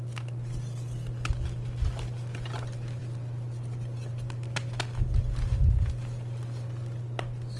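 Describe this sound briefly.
Bars of reformed gym chalk crushed by hand: scattered crunchy, glassy cracks and crumbling.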